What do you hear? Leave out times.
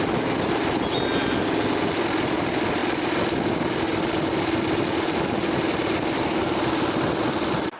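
Harley-Davidson Sportster's V-twin engine running steadily at cruising speed, under heavy wind rush on the microphone.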